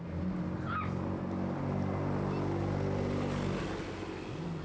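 Porsche 911 Turbo's twin-turbocharged flat-six accelerating past and pulling away, a steady engine note that fades toward the end.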